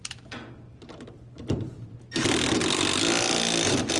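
Cordless power driver with a 14 mm socket spinning the nut down onto the washer drive motor's shaft, seating the belt pulley. It runs steadily for about a second and a half, starting a little past halfway, after a few light clicks of the socket being fitted.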